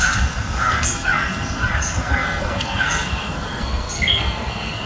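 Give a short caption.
Birds calling in spring woods: several series of repeated call notes.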